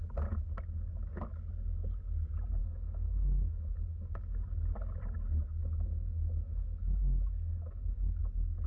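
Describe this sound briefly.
Loud low rumble of wind and choppy water buffeting a kayak-mounted action camera.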